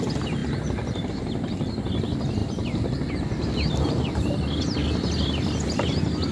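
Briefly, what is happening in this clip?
Small birds chirping, many short quick calls, over a steady low outdoor background noise.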